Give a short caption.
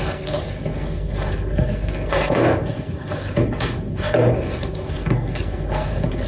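Pide dough being kneaded by hand in a large mixing bowl: a quiet working sound broken by several dull knocks as the dough is pushed and the bowl shifts.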